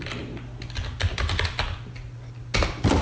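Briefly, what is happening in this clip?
Typing on a computer keyboard: a run of quick keystrokes.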